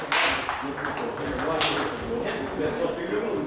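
Sharp clicks of a celluloid table tennis ball bouncing, a few times early on, over background voices.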